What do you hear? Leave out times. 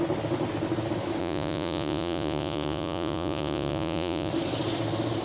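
Sprayer pump running with a steady hum while liquid sprays onto a plant with a hiss.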